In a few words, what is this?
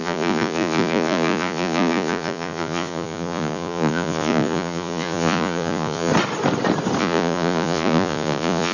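hammering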